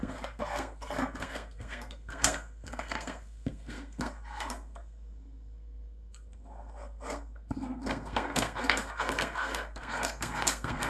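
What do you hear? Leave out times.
Plastic ballpoint pens clattering and clicking against one another and sliding on a tabletop as they are pushed into rows.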